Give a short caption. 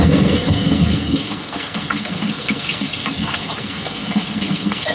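Kitchen faucet running into a sink during hand dishwashing, with scattered clinks of dishes.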